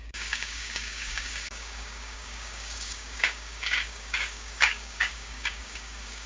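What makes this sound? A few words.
frying pan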